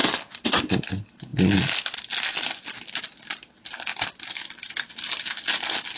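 Plastic wrapping on a pack of birthday candles crinkling and tearing as it is pulled open by hand, in an irregular run of sharp crackles and rips.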